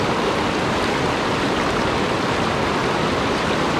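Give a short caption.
Steady rush of a shallow, rocky mountain stream running over riffles and small rapids.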